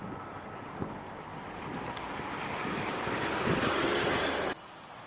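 Jet engines of a Southwest Airlines Boeing 737 climbing away at takeoff power: a steady roar that grows louder over a few seconds, then cuts off abruptly near the end.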